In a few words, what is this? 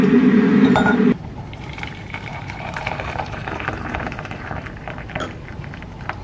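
pouring water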